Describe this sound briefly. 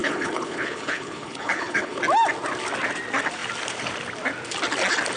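A large flock of mallard ducks quacking continuously, many calls overlapping, as they crowd the shore to be fed.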